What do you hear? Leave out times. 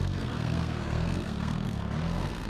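Gas string trimmer running while its line cuts grass along a fence line.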